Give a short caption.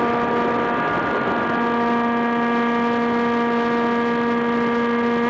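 RC FPV aircraft's motor and propeller running at a steady pitch, heard close up from the onboard camera.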